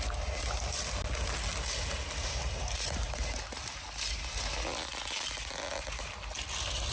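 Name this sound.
footsteps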